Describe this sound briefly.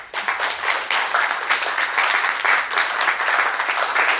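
A small audience of seated people applauding.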